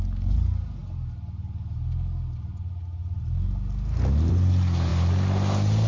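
Four-wheel-drive's engine working under load, then revving up about three and a half seconds in, its pitch climbing steadily and holding high.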